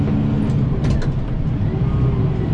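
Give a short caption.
Kubota 7060 tractor's diesel engine running steadily, its pitch rising and falling a few times as it works, with several sharp knocks scattered through.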